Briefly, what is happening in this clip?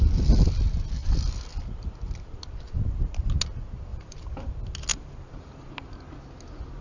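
Via ferrata climbing gear: metal carabiners and lanyard clicking and rattling against the steel safety cable.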